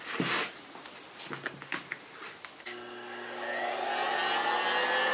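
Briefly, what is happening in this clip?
A few light clicks and scrapes of a steel ruler being handled on a leather panel.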